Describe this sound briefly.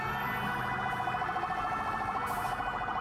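Fire truck sirens.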